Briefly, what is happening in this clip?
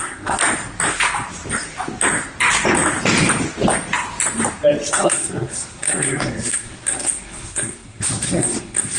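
Table tennis ball clicking repeatedly off bats and table during rallies, with indistinct voices in the background.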